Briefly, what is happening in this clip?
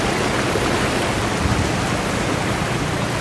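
Floodwater rushing and splashing as vehicles drive through it across a flooded road, a steady wash of water noise with a low hum underneath.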